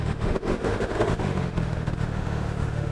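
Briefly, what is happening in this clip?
Yamaha Mio i 125 scooter's single-cylinder engine moving slowly through traffic.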